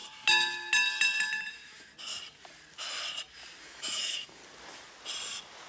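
Firefighter breathing through a self-contained breathing apparatus mask: air hisses through the mask with each breath, about once a second. Near the start come two sharp metallic clinks about half a second apart, each ringing on briefly.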